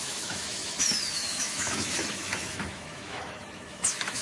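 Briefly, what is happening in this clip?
Semi-automatic toilet roll packing machine working, with irregular knocks and clatter and several sharp bursts of compressed-air hiss from its pneumatic cylinders.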